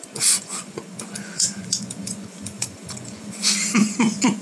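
Scattered clicks and taps on a laptop's keyboard and buttons, with one sharper click about one and a half seconds in. Near the end comes a quick run of louder sharp strokes, about four a second.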